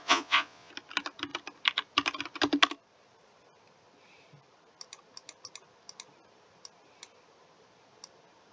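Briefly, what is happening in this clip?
Typing on a computer keyboard.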